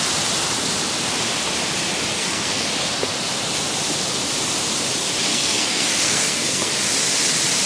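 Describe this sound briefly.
Steady rush of a small waterfall pouring down a rock chute into a pool: an even, unbroken water noise.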